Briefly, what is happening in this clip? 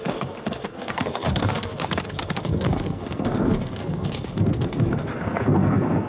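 Horses galloping, a rapid, irregular run of hoofbeats on dirt.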